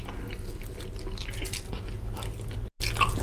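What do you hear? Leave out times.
Close-miked wet squishing and squelching of rice and oily mutton curry gravy being mixed and squeezed by hand, with chewing and many small wet clicks and lip smacks.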